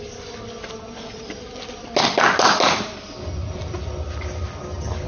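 Four sharp knocks in quick succession about one and a half seconds in, over a faint background of insects, followed by a low rumble.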